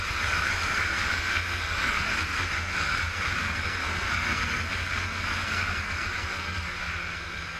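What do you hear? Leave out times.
Sport motorcycle on the move, heard from the rider's camera: wind rush over a steady engine drone.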